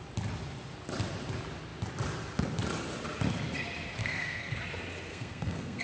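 Basketball being dribbled on a hard indoor court, a string of irregular bounces with a reverberant hall echo. Short high squeaks of sneakers on the court come around the middle and again near the end.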